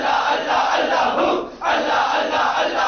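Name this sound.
group chanting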